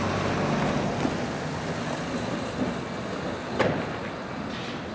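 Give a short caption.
A motor vehicle passing on the street.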